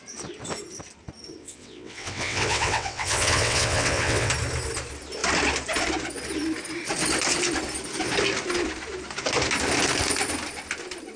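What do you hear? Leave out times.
Domestic pigeons cooing.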